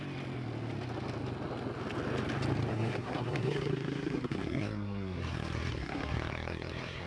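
Kawasaki KLX 140G dirt bike's single-cylinder four-stroke engine running under throttle as the bike approaches and passes close by about three and a half seconds in, its pitch dropping as it goes past, then pulling away and fading near the end.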